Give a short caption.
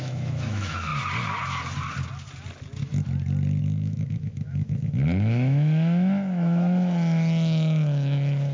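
Rally car engines revving hard through a loose dirt corner, the pitch climbing and dropping sharply again and again with gear changes and lifts off the throttle, as several cars pass in turn.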